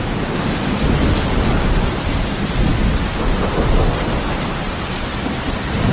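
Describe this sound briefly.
Steady rain with rolls of thunder.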